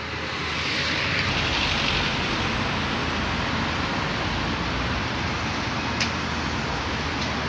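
City street traffic ambience: a steady rush of car and engine noise, with a short sharp click about six seconds in.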